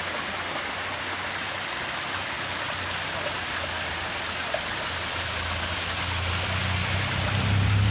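Small waterfall splashing down a rock face into a pool: a steady rush of falling water. In the last few seconds a low steady hum rises beneath it.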